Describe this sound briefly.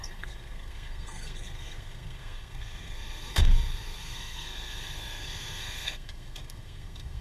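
Scania truck engine running at idle, heard from inside the cab.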